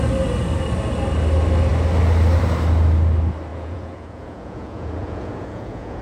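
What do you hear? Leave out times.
Road traffic noise from a heavy vehicle.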